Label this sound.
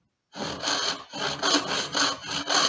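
hand saw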